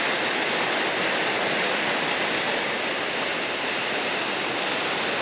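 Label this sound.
ocean waves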